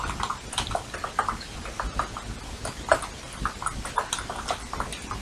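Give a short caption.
Typing on a computer keyboard: irregular runs of quick keystrokes.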